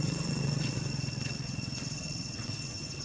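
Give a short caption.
Insect chorus: a steady high-pitched drone of two constant tones, with a faster pulsing buzz above them.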